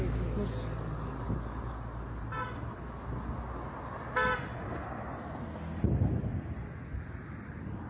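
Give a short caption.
Street traffic: a car engine running close by, a couple of short car horn toots, and a few sharp thuds.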